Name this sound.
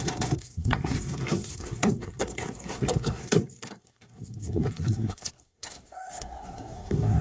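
car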